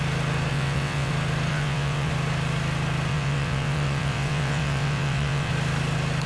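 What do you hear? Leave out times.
Steady low hum that never changes in pitch or level, over a faint hiss.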